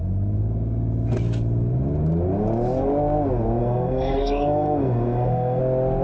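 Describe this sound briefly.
Ford Ranger Raptor's twin-turbo V6 under full-throttle acceleration from a standstill, heard from inside the cab.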